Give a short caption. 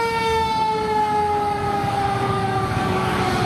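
Fire engine siren on a responding fire truck.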